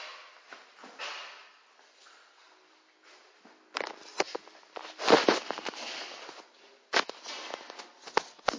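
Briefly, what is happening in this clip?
A man's breathy, wordless vocal sounds sliding down in pitch after a dumbbell set. Later comes a run of sharp clicks and knocks as the phone recording is handled and picked up.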